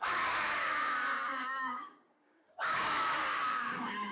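A crowd of children shouting together, twice, each shout lasting under two seconds with a short break between.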